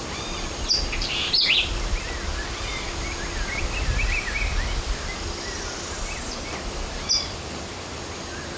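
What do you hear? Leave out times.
Outdoor background noise with small birds chirping now and then.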